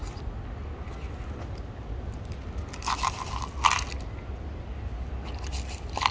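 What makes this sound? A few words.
cat kibble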